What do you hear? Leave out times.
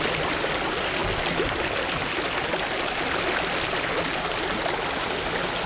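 Small rocky creek flowing, with water running and trickling over stones in a steady wash of sound.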